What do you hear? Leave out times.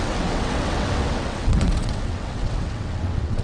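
Water rushing and churning around a ride boat as it runs down a narrow artificial flume channel.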